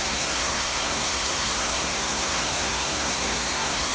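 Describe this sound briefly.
Steady rush of water from a small garden waterfall, mixed with rainfall, an even hiss with no breaks or changes.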